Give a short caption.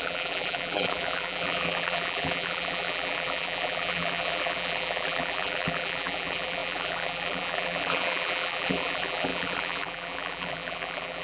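Chopped kale sizzling as it fries in a steel pot, with a spoon stirring it and now and then clicking against the pot.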